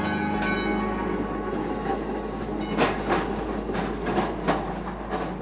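A train or streetcar running on rails over a steady low drone, with irregular clattering knocks from about halfway through.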